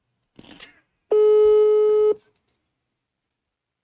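Ringback tone from a mobile phone on speaker held up to a microphone: one steady mid-pitched beep about a second long, the signal that the call is ringing at the other end (Brazil's one-second ringing tone).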